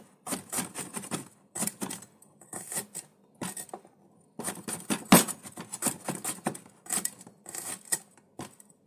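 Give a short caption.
Kitchen knife slicing shallots on a cutting board: runs of quick taps of the blade against the board, broken by short pauses.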